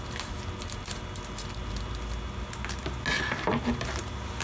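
Scissors cutting open a small sachet of slime-activator powder, with light snips and crinkles of the packet, then a sharp knock about three seconds in as the scissors are put down on the wooden desk, followed by a couple of softer knocks.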